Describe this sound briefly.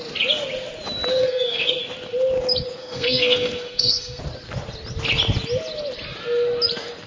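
Small birds chirping and calling repeatedly over a steady low tone.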